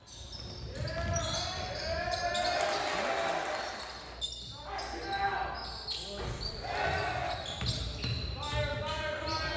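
Basketball bouncing on a hardwood gym floor during game play, with indistinct shouts and chatter from players and spectators; the sound begins a moment after a brief silence.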